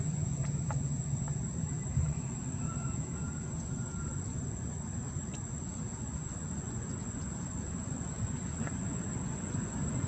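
Steady low rumble of outdoor background noise under a faint, high, steady whine, with a few faint clicks.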